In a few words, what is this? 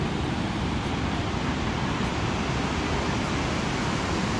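waterfall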